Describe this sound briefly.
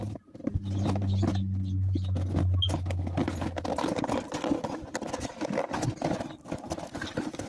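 An action-figure box being opened and the figure taken out of its packaging.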